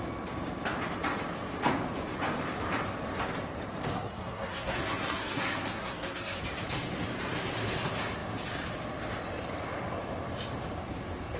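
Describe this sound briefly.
Freight wagons, empty flat cars and a tank car, rolling past on the rails: steel wheels clacking over rail joints with scattered sharp knocks, and a faint steady squeal from the wheels.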